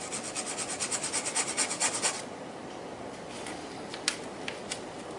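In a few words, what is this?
sandpaper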